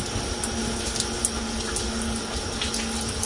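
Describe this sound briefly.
Steady light rain falling on wet pavement and puddles, with scattered sharper drip clicks. A steady low hum runs underneath.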